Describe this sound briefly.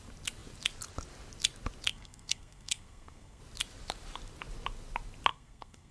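Close-miked ASMR mouth sounds.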